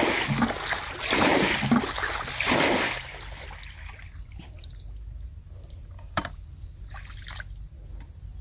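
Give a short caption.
Water being bailed out of a shallow muddy pool with a plastic bucket.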